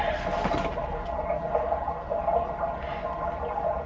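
Bubbling sound from a baby monitor running steadily, the noise the monitor makes when the baby moves.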